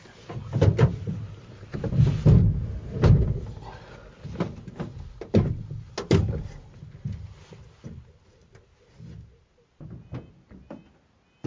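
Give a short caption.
Knocks, thumps and rustling of a person crawling out of a sleeping bag and climbing out the back of a pickup truck canopy over its wooden sleeping platform.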